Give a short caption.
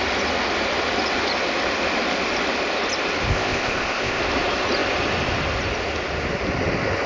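Shallow river water rushing steadily over stones and gravel, with a few short high chirps heard above it.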